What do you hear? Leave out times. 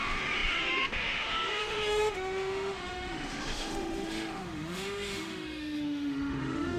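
Suzuki GSX-R 750 inline-four motorcycle engine in a kartcross buggy, driven hard and revving high. The pitch climbs through each gear and drops sharply again and again as the driver shifts and lifts off.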